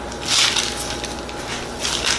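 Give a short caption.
Parchment paper crinkling and rustling under hands rolling up ham-and-cheese-topped raw chicken breasts.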